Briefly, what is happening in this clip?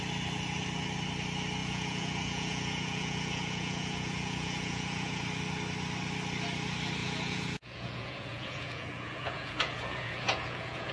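Heavy diesel engines of dump trucks and construction machinery running steadily in a low, continuous hum.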